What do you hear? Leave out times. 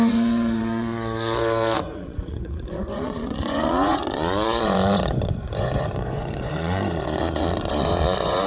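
Two-stroke gasoline engine and propeller of a 91-inch RC aerobatic plane in flight, its throttle changing constantly.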